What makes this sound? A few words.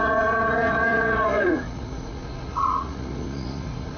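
hyena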